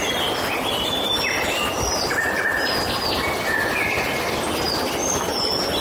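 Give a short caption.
Several woodland songbirds singing and calling over one another, a steady stream of overlapping chirps, whistles and short phrases.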